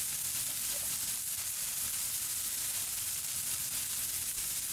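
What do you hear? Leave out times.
Butter and food sizzling steadily on a hot cast-iron grill sear plate, a searing sizzle.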